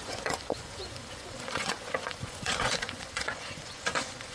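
A series of irregular sharp clicks and light knocks, about ten over five seconds, the loudest about two and a half seconds in.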